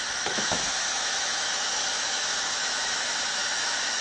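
Ryobi electric heat gun running steadily: an even fan hiss with a high whine, warming a rubber trunk seal to soften it.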